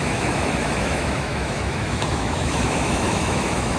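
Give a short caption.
Sea waves breaking and washing up the shore, a steady rush of surf.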